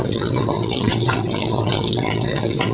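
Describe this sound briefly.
Brown stew chicken simmering in its sauce in a pan: faint steady bubbling with many small pops, over a steady low hum.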